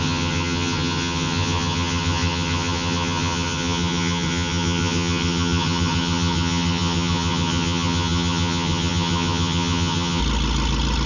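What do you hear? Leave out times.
Car engine running steadily, a low, even drone that holds the same pitch.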